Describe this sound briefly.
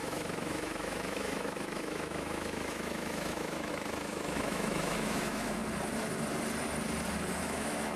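Eurocopter EC145 running loud on the ground: its twin Turbomeca Arriel turboshafts give a steady high whine over the rotor noise.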